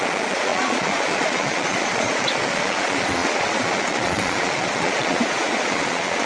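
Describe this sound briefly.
A shallow stream running over rocks: a steady rush of water.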